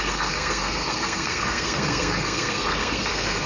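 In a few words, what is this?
water tap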